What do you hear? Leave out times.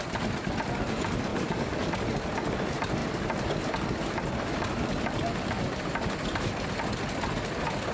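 Vintage stationary engines, a Lister among them, running together: a steady, fast mechanical clatter with no let-up.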